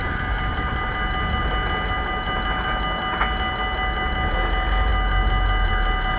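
Level-crossing warning bells ringing steadily, a constant ring of several high tones, while the barriers rise. A single short click comes about three seconds in.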